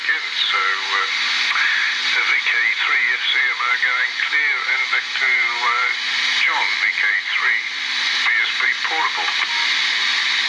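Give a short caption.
AM car radio receiving 2-metre FM amateur traffic through a homebrew converter: a steady hiss through the speaker, slowly growing louder while the dial is retuned.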